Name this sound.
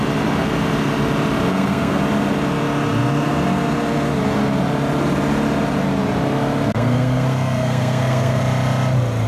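car engine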